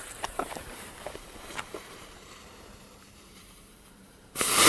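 A few faint scattered ticks, then about four and a half seconds in a small firework lit on the canvas flares up suddenly with a loud, steady hiss.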